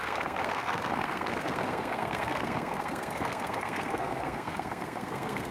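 Inboard engines of fishing trawlers running steadily as the boats motor past under way.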